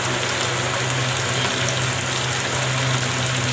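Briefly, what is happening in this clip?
Pastry-wrapped chicken fingers deep-frying in oil in an iron karahi: a steady crackling sizzle with scattered small pops, over a low steady hum.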